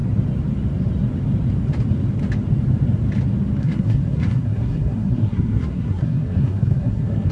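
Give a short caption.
Steady low rumble of engine and airflow noise inside the cabin of an Airbus A330-300 on final approach. A few faint ticks and rattles now and then.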